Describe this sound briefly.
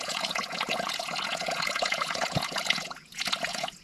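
Running water, a steady rushing and trickling.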